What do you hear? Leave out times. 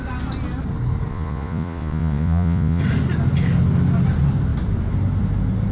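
Steady low rumble of a bus's engine and road noise heard from inside the cabin, with a faint whine that rises and falls as it drives along.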